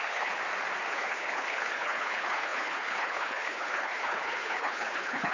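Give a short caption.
Audience applauding.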